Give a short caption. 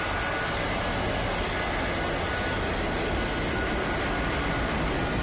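Turbofan engines of a twin-engine wide-body airliner spooling up for take-off, with a dense jet rumble that grows steadily louder.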